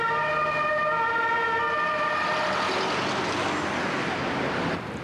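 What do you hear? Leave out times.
Road traffic noise.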